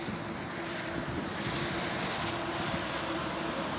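A motor vehicle's engine running steadily: a low, even hum with a faint high whine above it, over wind rumbling on the microphone.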